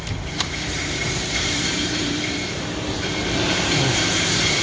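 Steady, noisy din of factory machinery in a steel-working shop, growing louder about one and a half seconds in, with a single sharp click just after the start.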